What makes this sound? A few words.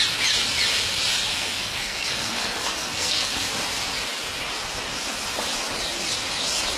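parakeet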